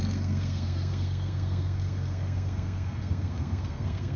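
Low, steady exhaust rumble of a classic car's engine as it drives past and away, easing off a little partway through.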